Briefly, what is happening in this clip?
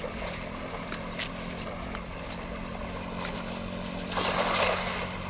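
Shallow river water running steadily.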